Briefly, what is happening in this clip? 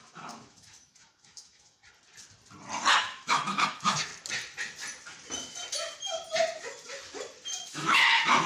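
Dogs playing rough, making barks, yips and whimpers in irregular bursts.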